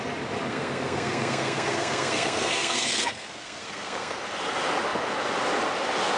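NJ Transit ACES passenger train running beneath an overpass: a steady rush of the cars going by. The noise drops suddenly a little over three seconds in, then builds again.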